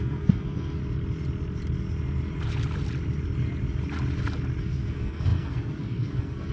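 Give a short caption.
Steady low hum of a boat motor running, with a few faint clicks and light splashes as a small speckled sea trout is reeled to the boat.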